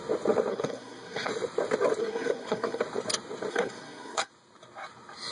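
Rummaging through and handling small objects, probably tobacco tins and pouches: irregular rustling with scattered clicks and knocks, ending in a single sharp click.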